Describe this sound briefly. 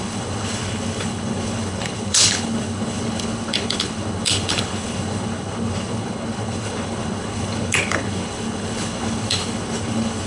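Crab legs and shells being cracked and pulled apart by hand in plastic gloves.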